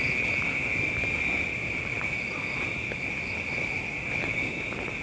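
Crickets chirring in a steady, unbroken high-pitched chorus, with a few faint clicks over a low rumble.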